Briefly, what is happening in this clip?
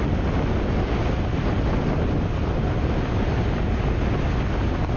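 Steady rush of wind over the microphone, mixed with tyre and road noise and the running engine of a Yamaha XMAX scooter cruising at a constant speed.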